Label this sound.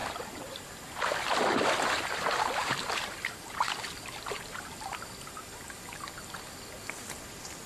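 fish splashing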